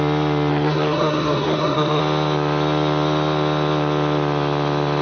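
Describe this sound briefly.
A 250cc single-cylinder four-stroke dirt bike engine held at high revs while standing still, run hard as a so-called warm-up. The pitch sags and recovers a few times.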